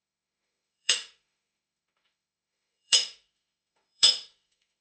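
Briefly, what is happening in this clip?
Hand hammer striking a slitting chisel held on a hot iron bar on the anvil.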